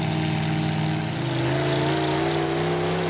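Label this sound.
truck engine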